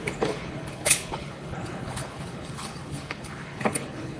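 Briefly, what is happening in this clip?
Handling knocks as a treadmill drive motor is worked loose and lifted out of its metal frame.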